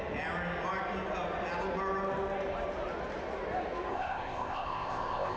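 Indistinct voices echoing in a large indoor track arena, a steady wash of talk and calling with no words that can be made out.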